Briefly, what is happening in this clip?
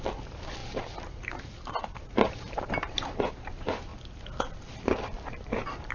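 A person biting and chewing crunchy food close to the microphone.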